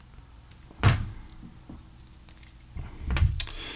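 Kershaw Knockout folding knife worked by hand: one sharp snap of the blade about a second in, then a duller cluster of knocks and clicks around three seconds in. The blade still has play at the pivot.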